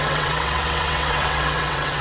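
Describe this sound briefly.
Bandsaw running and cutting into a block of hardwood, a steady motor hum and blade noise.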